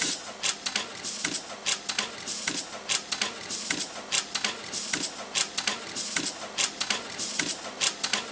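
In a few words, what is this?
wire-bending machine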